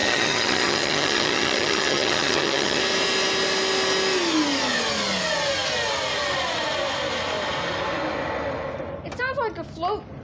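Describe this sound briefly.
Hoover SteamVac WidePath carpet cleaner running with a loud, steady motor whine.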